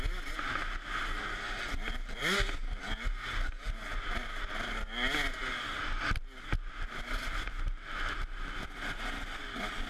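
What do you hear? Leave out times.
KTM 150 SX two-stroke dirt bike engine ridden hard, revving up and down over and over as the rider works the throttle on a fast trail. Frequent knocks and rattles from the bumpy ground, with wind rush, on the onboard microphone.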